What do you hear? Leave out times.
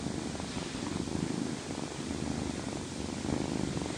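Domestic cat purring steadily at close range as it is petted, a fast even rumble. Late on there is some light rustling and one sharp click.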